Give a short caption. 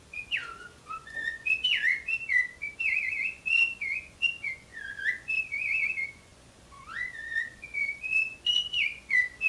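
Pet grey cockatiel singing: phrases of clear whistled notes and pitch glides, with a few rapid warbled trills, broken by short pauses between phrases.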